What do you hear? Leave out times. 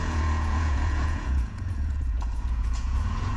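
CFMOTO CForce 600 ATV's single-cylinder engine running while plowing snow with its front blade, its pitch rising and falling with the throttle.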